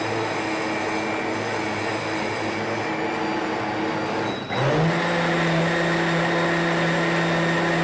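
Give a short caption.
OmniBlend high-speed blender running with soaked almonds and water, blending them into almond milk.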